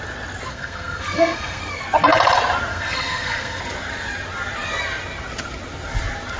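A sandhill crane gives one short, loud, rattling call a little over two seconds in.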